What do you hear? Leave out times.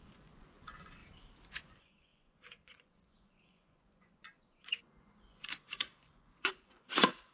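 Metal caulking gun being handled and loaded with a tube of caulk: an uneven run of sharp clicks and clanks, a couple of which ring briefly.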